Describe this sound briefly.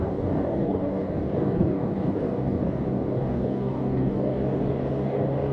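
Motorcycle engine running steadily at road speed, its revs rising and falling gently.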